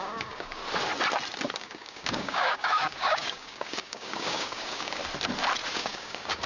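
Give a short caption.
Machete chopping dry wood: a string of irregular sharp chops with cracking and splintering.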